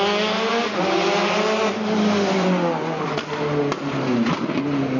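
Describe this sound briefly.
Rally car engines driven hard, one car after another: the pitch climbs as each revs out and drops on lifts and braking.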